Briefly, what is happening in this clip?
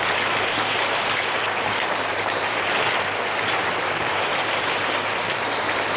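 Heavy rain pouring steadily onto gravel: a dense, even hiss with scattered sharper drop sounds.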